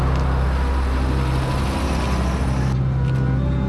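A car driving on a street: steady engine hum and tyre noise. The higher hiss drops away about three seconds in.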